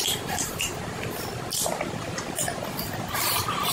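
Soft close-miked eating sounds: chewing with scattered small clicks and crackles, then a soft tearing rustle near the end as a puffy fried bhatura is pulled apart by hand.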